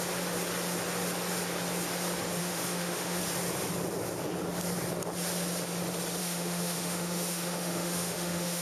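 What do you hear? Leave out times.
Yamaha jet ski's engine running at speed with a steady drone holding one pitch, over rushing water spray and wind buffeting the microphone.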